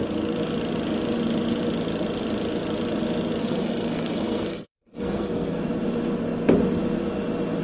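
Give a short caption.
Steady machine hum.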